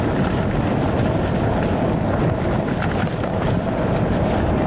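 A sled on wheels rolling fast over a dirt trail behind a running sled dog team: a steady rumble with small scattered clicks, and wind on the microphone.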